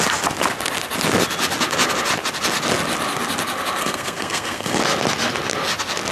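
Crayon scratching on paper in short, irregular shading strokes, faint.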